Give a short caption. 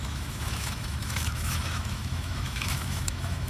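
Large mustard-green leaves rustling and crackling as they are handled and cut from the plant.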